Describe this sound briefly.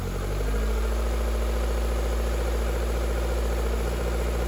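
1977 Ford Escort RS2000's Harris-built four-cylinder engine on twin sidecar carburettors, heard in the engine bay as it fires up and runs at a fast idle with sharp rises and falls of revs.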